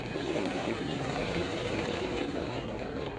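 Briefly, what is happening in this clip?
Rushing wind buffeting the microphone of a paraglider in gliding flight: a steady, dense roar of airflow that swells and eases in strength, without engine tones.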